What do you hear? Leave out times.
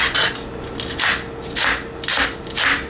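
Cleaver chopping green onions on a plastic cutting board.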